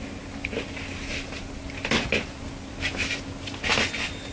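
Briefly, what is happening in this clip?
Two small puppies scampering and tussling on a hard wooden floor, their claws clicking and pattering in quick runs, with a few sharper knocks.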